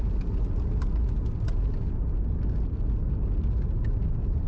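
Car being driven: a steady low road rumble, with a few faint ticks.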